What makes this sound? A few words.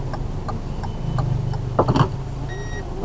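turn signal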